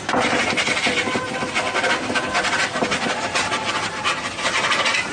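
Oil paint being worked onto canvas: a run of short, irregular scratchy strokes of the painting tool across the canvas surface.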